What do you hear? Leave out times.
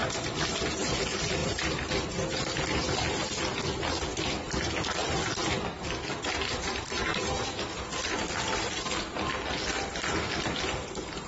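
Dove and Caress soap slivers being lathered by hand: faint, continuous squishing and fine crackling of thick wet foam as it is squeezed and worked.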